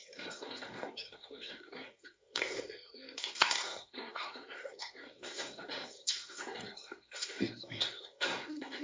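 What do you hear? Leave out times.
Eating sounds: a metal spoon clinking and scraping in a ceramic bowl of es buah (milky iced fruit dessert), with wet slurping, as irregular short clicks throughout.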